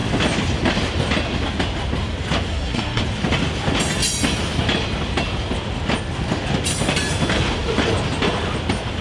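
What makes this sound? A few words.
freight train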